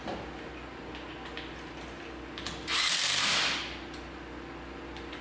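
A cordless power driver runs once for about a second, about two and a half seconds in, tightening a push-through traction stud into a snowmobile track. A few faint clicks come before and after it.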